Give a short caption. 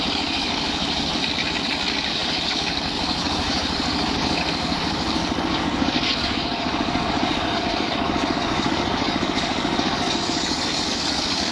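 Homemade engine-driven circular saw bench running steadily as it rips a teak log lengthwise.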